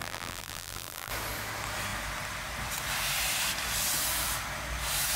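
Microfibre towel rubbing over a car's steering wheel, buffing in a plastic and leather protectant: faint swishing strokes that come and go every second or so.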